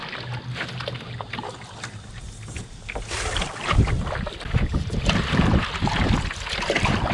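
Wind buffeting the microphone and choppy water slapping against an aluminium canoe's hull, with scattered small knocks and splashes as the canoe moves.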